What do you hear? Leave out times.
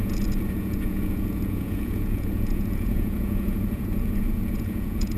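Whipple-supercharged V8 of a modified Ford SVT Lightning pickup, heard from inside the cab, running at low speed with a steady low hum.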